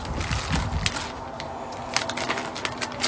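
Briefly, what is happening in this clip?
Clear plastic bags rustling and crinkling in scattered sharp crackles as salmon fillets are packed into them by hand, over a faint steady hum.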